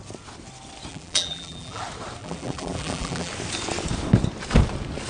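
Elephants moving about at close range: a short sharp click with a brief ring about a second in, then rustling that grows louder, with a few dull thumps in the second half.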